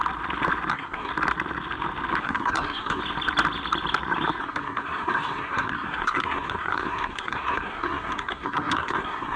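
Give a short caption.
Mountain bike rolling fast over a loose gravel track: a steady rumble of tyres on stones and wind on the microphone.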